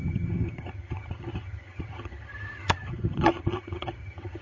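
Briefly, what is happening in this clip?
Wind rumbling and buffeting on an action camera's microphone during a tandem paraglider's takeoff run and launch.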